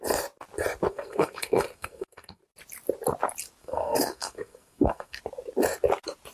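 Close-miked eating sounds: a spoonful of soup sipped, then chewing in irregular wet bursts, with a louder one about four and a half seconds in.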